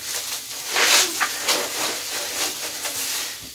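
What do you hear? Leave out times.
Soapy sponges being squeezed and kneaded in a bowl of thick cleaner foam. The lather squelches and crackles in swells as the hands press, with scattered small sharp pops.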